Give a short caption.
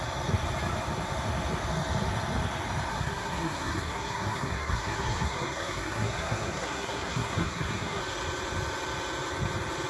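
Utility bucket truck's engine running steadily while driving the hydraulics that raise the aerial boom and bucket, with an uneven low rumble throughout.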